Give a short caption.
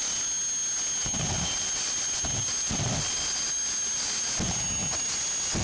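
Small jet engine mounted on a ride-on mower running continuously and very loud: a steady high-pitched whine over uneven low rumbling.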